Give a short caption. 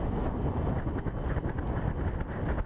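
Golf cart driving steadily: continuous motor and tyre noise mixed with wind buffeting the microphone, with a faint steady whine running through it.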